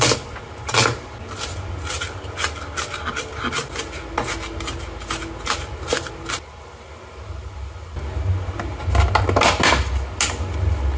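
Chef's knife chopping red onion on a plastic cutting board: an irregular run of quick knocks that stops about six and a half seconds in. A few louder sharp clicks follow about nine and a half seconds in.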